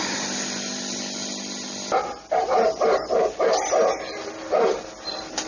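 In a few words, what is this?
dog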